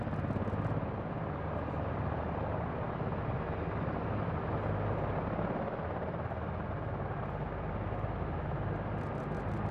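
Loud, steady aircraft noise with a rapid low beat running through it.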